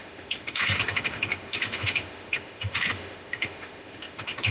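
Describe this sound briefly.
Typing on a computer keyboard.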